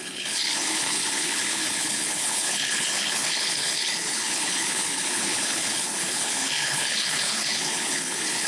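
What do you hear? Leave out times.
Two Capsule Plarail wind-up toy Shinkansen trains running on plastic track.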